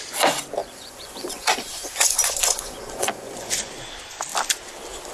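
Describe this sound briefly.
A cleaver chopping lettuce on a wooden cutting board: a few separate sharp knife strikes.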